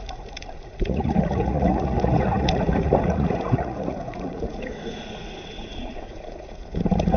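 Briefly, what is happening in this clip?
Scuba diver breathing through a regulator underwater.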